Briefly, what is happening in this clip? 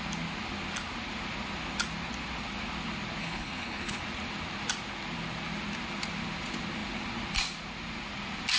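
Plastic clicks and snaps from a moulded case circuit breaker and a detached part of it being handled: a few light clicks.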